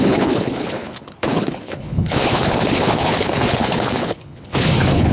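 Machine gun firing three long bursts of rapid automatic fire with short pauses between them, the middle burst the longest and steadiest.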